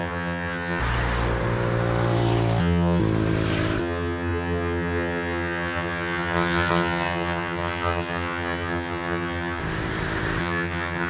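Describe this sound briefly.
Road traffic of heavy diesel trucks and cars passing by: steady engine and tyre noise.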